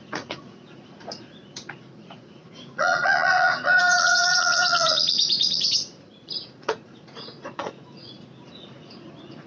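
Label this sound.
rooster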